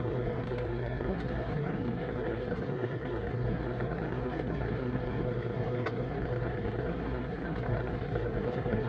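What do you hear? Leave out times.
Small fishing boat's engine running steadily at low speed while the net hauler draws in a trammel net.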